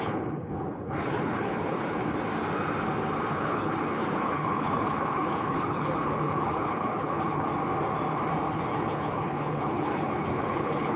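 MTR M-Train electric metro car running at speed between stations, heard from inside the carriage: a loud, steady running noise of wheels on rails and traction gear. A steady hum comes up more strongly about three seconds in.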